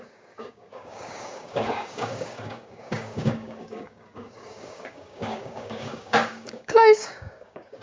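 A dog panting and moving about at a metal toy letterbox, with a sharp knock about six and a half seconds in as the lid is worked. A woman's drawn-out spoken cue follows near the end.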